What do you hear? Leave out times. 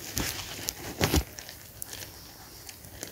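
Mostly near silence.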